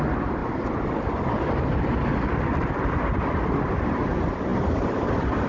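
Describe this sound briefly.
Road traffic on a city street: cars driving past in a steady noise of tyres and engines.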